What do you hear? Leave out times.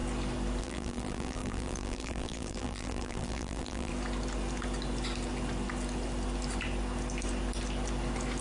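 A cat eating wet food from a stainless steel bowl: soft, irregular wet chewing and lapping clicks.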